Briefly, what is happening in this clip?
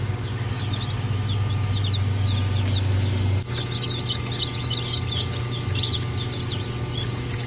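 Chickens chirping and clucking, with a few knocks from a wire cage and plastic tray being handled.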